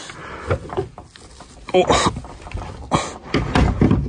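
Old rusty padlock on an iron door hasp being handled and worked open: a few light metal clicks and rattles, the sharpest click near the end.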